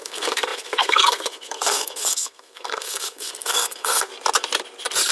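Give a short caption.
Irregular clicking, scraping and rustling of hand work with tools and parts, with no motor clearly running.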